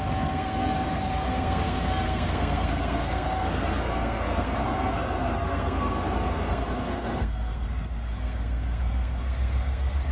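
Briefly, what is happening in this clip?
Diesel locomotives hauling passenger trains past, with a steady engine rumble and wheels on the rails.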